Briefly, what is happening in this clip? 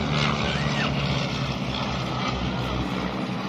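Piston engines of a three-ship vintage propeller formation: a Boeing Stearman E75 biplane with a Lycoming R680 radial and two de Havilland Chipmunk T.Mk.20s with Gipsy Major inline engines. They give a steady propeller drone as they fly past overhead.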